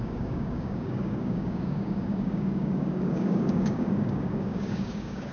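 A vehicle rumbling across the concrete bridge overhead, heard from underneath: a low rumble that swells to about three and a half seconds in and then fades away.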